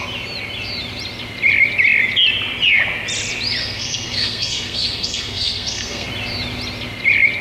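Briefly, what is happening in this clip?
Birds calling outdoors in quick runs of repeated chirping notes over a steady background hiss.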